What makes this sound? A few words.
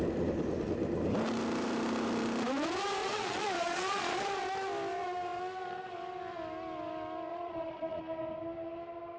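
motorcycle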